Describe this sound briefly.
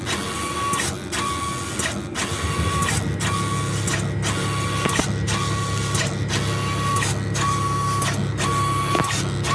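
Automatic X-Y-Z robot spray coater running a select spray gun over a circuit board: a steady hiss broken at a regular pace.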